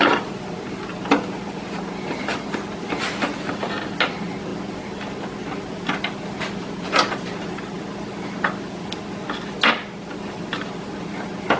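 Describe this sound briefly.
Hands handling cables and a hard drive inside a PC case: scattered, irregular clicks, taps and rustles of plastic connectors and cable sleeves against the chassis, over a faint steady hum.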